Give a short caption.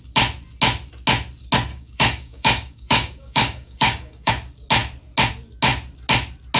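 A gas torch blows steadily while heating silver bars.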